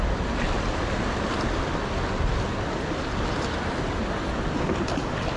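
Sea water washing against a harbour breakwater, with wind rumbling on the microphone, heaviest at the start. A few faint clicks come near the end.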